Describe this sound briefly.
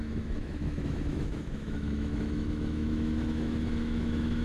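BMW R1250 GS boxer-twin engine under way on the road, its note rising and falling several times as the rider accelerates and eases off, over a steady low rumble of wind and road noise.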